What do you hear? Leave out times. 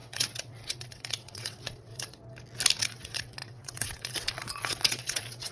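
Plastic shrink wrap crinkling and tearing as it is peeled off a metal Poké Ball tin, with irregular sharp clicks and knocks from handling the tin.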